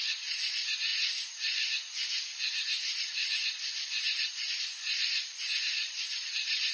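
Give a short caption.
Chorus of katydids calling.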